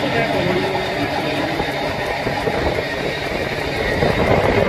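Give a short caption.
Stainless-steel centrifugal honey extractor spinning steadily, its drum and drive running with a constant whir.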